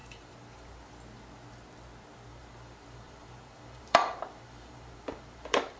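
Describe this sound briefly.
Canned beans in their liquid sliding and dripping from a tin can into a glass coffee carafe, faint.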